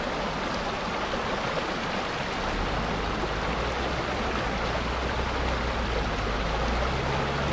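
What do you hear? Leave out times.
Shallow stream running over rocks.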